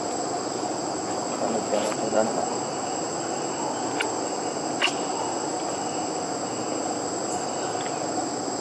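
Steady high-pitched chirring of insects in the forest, with two sharp clicks about three and a half and four and a half seconds in, the second the loudest.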